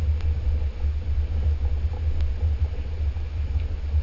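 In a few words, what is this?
jeep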